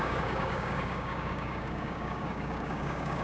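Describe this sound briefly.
Case 970 tractor's diesel engine running steadily at idle. The sound grows louder and fainter a couple of times as it is heard from different points around the tractor.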